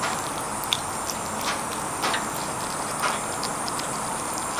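Kittens chewing and tearing at a piece of oven-grilled chicken: irregular soft clicks and smacks about once or twice a second, over a steady background hiss.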